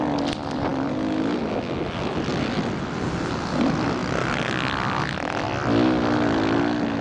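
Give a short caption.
Motocross bike engine heard close up from the bike as it is ridden, its pitch repeatedly rising and falling as the throttle opens and closes and the gears change.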